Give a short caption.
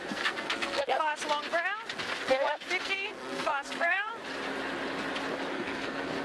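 Rally car's engine heard from inside the cabin, running hard and rising and falling in pitch through gear changes, with tyre noise and gravel clattering against the underbody.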